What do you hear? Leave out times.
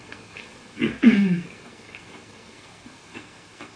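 A person chewing soft baked zucchini stuffed with ground beef and melted cheese with their mouth closed, making small wet clicks and lip smacks.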